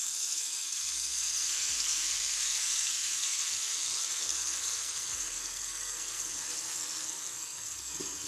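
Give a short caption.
Hot milk and water poured onto semolina roasted in ghee in a steel kadai, sizzling loudly as it hits the hot fat.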